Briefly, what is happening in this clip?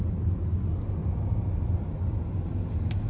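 Car driving at a steady speed: continuous low rumble of road and engine noise.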